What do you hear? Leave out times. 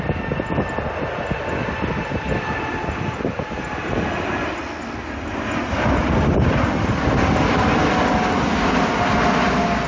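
Jet noise from the four GEnx turbofan engines of a Boeing 747-8 freighter at climb power just after takeoff.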